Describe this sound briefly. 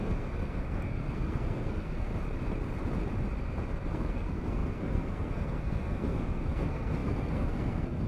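Strong wind buffeting the microphone while riding a Honda CRF250L, with the bike's single-cylinder engine running steadily underneath. The wind noise is a constant rough rush that dominates throughout.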